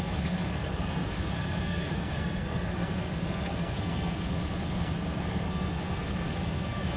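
Helicopter rotor and turbine engine running steadily, heard from inside the cabin: a loud, constant low drone with a faint steady whine above it.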